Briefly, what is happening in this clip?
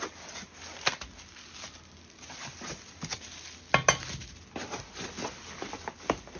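Cardboard and plastic bubble wrap rustling as wrapped metal brake parts (disc, caliper, master cylinder) are taken out of a box and set down on a wooden workbench, with several sharp knocks and clinks.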